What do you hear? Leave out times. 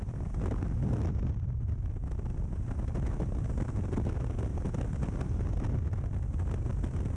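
Freefall wind rushing over the skydiver's camera microphone: a loud, steady rush of air that hardly changes.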